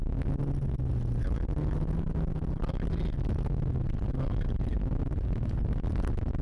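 VAZ 2114 car driving hard on a dirt track, heard from inside the cabin: the engine's steady note under load, whose pitch breaks off and comes back slightly higher a couple of times, over a heavy rumble of tyres and gravel.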